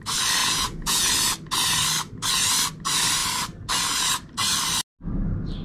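Aerosol spray can sprayed onto a cloth in about seven short blasts, each about half a second long, with brief pauses between. The spraying cuts off about five seconds in.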